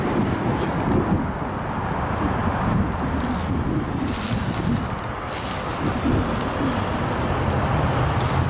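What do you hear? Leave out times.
Footsteps crunching through dry leaf litter in short runs, over a loud, steady rushing rumble of outdoor noise.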